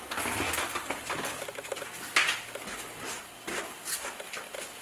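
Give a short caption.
Footsteps of someone walking through empty rooms.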